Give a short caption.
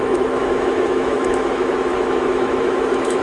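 Steady hiss and hum from a skillet of vegetables steaming on an induction cooker.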